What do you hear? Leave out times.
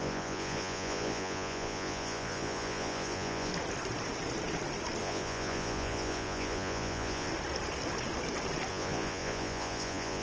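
Water of a shallow, rocky stream rushing over rocks in a riffle.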